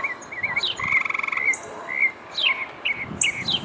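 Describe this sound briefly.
Birds calling: a string of separate bursts of quick, repeated chirping and trilling notes, each a different pattern.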